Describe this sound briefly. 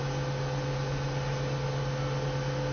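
A steady low electrical hum with a few fainter higher tones over a light hiss, unchanging.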